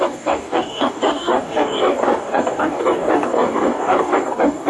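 Steam locomotive chuffing rapidly and evenly, about five puffs a second, as it pulls its train of coaches.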